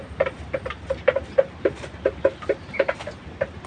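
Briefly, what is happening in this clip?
A flock of white broiler chickens clucking softly and continuously in short repeated calls, with higher short peeps and many small clicks among them.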